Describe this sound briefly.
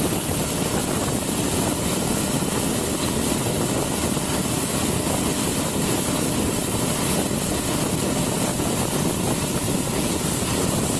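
Motorcycle running at a steady riding speed, its engine noise mixed with the rush of wind and road noise.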